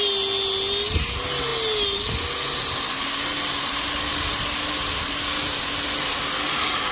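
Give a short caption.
Steady scraping of a hand tool abrading a rosewood axe handle.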